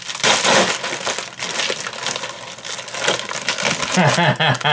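Plastic bubble mailer torn open by hand, with a loud rip about half a second in, then crinkling and rustling of the plastic as the contents are pulled out. A man's voice comes in near the end.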